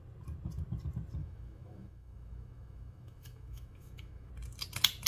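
Soft dabbing of a makeup brush on clear slime, then a quick run of sharp plastic clicks about four and a half seconds in as a lip gloss tube is opened and its wand drawn out.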